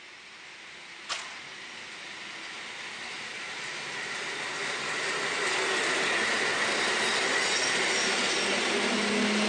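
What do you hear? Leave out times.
EN71 electric multiple unit approaching and running past along the platform, its wheel and running noise growing steadily louder.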